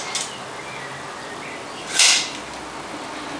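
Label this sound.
tape measure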